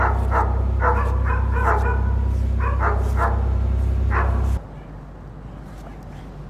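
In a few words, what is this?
dog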